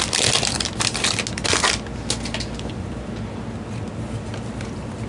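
Foil wrapper of a Panini Prizm trading-card pack crinkling and tearing as it is opened by hand, for about two seconds, then a few faint clicks as the cards are handled.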